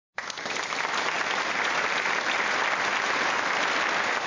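Applause from many hands clapping, starting suddenly after a moment of silence and going on steadily.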